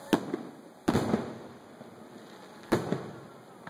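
Aerial fireworks shells bursting: three loud sharp bangs a second or two apart, the middle one followed by a quick cluster of smaller reports, then a fainter bang near the end.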